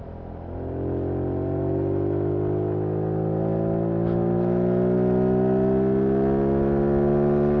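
Zontes U1 125's single-cylinder engine with its stock exhaust, heard from on board while riding. The throttle opens about a second in, and the revs then climb slowly and steadily as the bike pulls in one gear.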